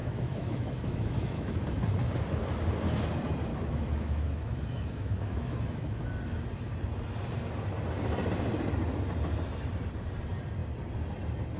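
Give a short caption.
Double-stack intermodal well cars rolling past at speed: a steady rumble and clacking of steel wheels on rail that swells louder several times, with a faint high-pitched squeal from the wheels at times.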